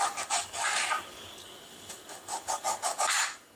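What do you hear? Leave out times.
Small kitchen knife sawing slice after slice through a whole lime on a cutting board: bursts of quick rasping strokes through the rind.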